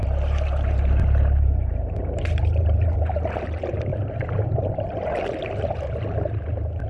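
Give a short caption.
Underwater rush and bubbling of churning sea water, heard by a camera plunged below the surface beside a boat's hull, with a heavy low rumble.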